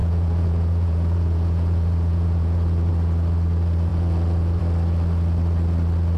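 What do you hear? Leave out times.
Cessna 150's Continental O-200 four-cylinder engine and propeller droning steadily, heard inside the cabin as a loud, even low hum.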